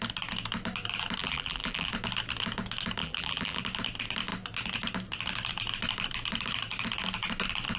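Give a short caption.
Continuous, fast typing on an F1-88 mechanical keyboard with an aluminium plate, lubed Musetsu (Snow Fog) switches and Cherry clip-in stabilizers.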